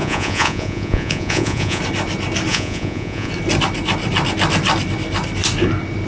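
Emery board rubbing along the edge of a laser-cut 1 mm plasticard part in many short, irregular scraping strokes, deburring it to take off roughness.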